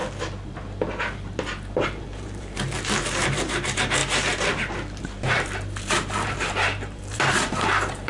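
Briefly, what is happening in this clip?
Knives chopping dill and green onion on plastic cutting boards: quick, uneven runs of knocks and scrapes, with short pauses between the runs.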